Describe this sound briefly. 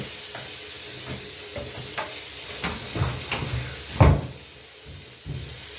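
Shower water running steadily from the tap.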